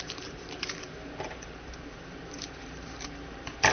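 Foil trading-card pack being handled and opened: scattered crinkles and rustles of the wrapper, with one sharp, much louder crackle near the end.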